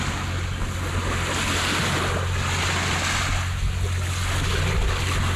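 Small waves washing onto a sandy beach, the surf swelling and fading every two or three seconds over a steady low hum.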